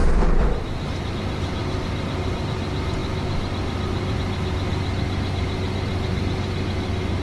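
Steady low machinery hum in a workshop, with a brief loud rushing burst in the first second.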